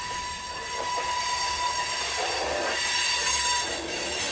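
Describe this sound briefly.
A very heavy train rolling past on century-old track, the track creaking under its weight.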